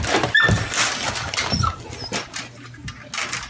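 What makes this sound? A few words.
dog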